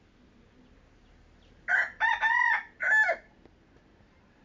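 A rooster crowing once, about one and a half seconds in: a four-part cock-a-doodle-doo with a long, arching third note, lasting about a second and a half.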